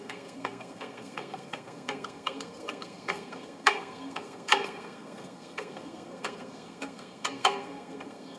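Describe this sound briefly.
A screwdriver working the screws of an air compressor's pressure switch cover: irregular small clicks and taps, with a few sharper knocks.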